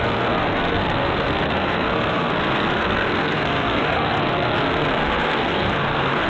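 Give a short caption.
Steady, loud in-flight noise from an electric RC model airplane (E-Prairie L), mostly air rushing over the onboard camera's microphone.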